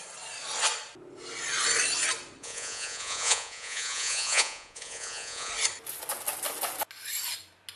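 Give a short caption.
Hand-polishing a steel cleaver blade.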